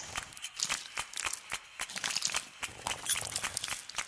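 Leaves rustling and crackling as they are handled, a string of small irregular clicks.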